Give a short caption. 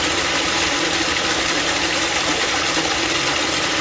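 Water pouring steadily over a small rock cascade into a pool, a continuous splashing rush with a steady low hum underneath.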